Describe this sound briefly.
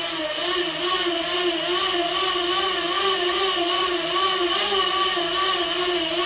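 Aluminium bicycle rollers whirring under a bike being pedalled at an easy pace, a steady hum that wavers slightly in pitch in a regular rhythm.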